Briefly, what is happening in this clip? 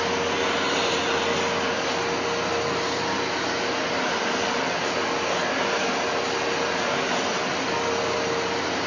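A Hoover Power Max upright carpet cleaner runs steadily while it is pushed back and forth over a rug.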